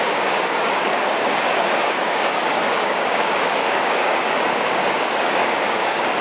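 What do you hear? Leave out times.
Heavy rain falling, a steady, unbroken hiss of water.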